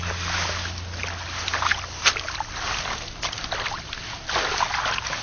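Shallow muddy paddy-field water splashing and sloshing irregularly as a person wades through it and gropes in it with his hands.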